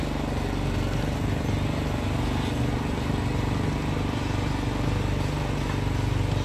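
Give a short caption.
Neva MB-23 walk-behind tractor's MX250 single-cylinder four-stroke engine running steadily under way, towing a trailer.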